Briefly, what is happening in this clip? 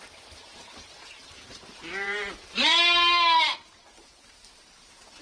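Lambs bleating.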